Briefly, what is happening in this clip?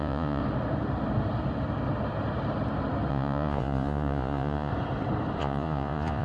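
Inland motor cargo vessel's diesel engine running steadily as the vessel passes close, with water washing along its hull.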